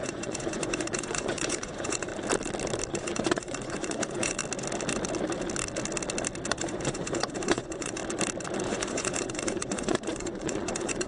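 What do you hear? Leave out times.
Steady rushing ride noise of a mountain bike picked up by an action camera, with many small clicks and rattles throughout.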